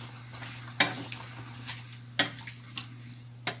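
Wooden spoon stirring rice into a wet stew in a cooking pan, knocking lightly against the pan four or five times, over a faint steady low hum.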